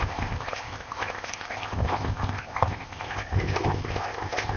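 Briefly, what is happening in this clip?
Water rushing and splashing along the hulls of a Windrider 17 trimaran under sail, with wind buffeting the microphone.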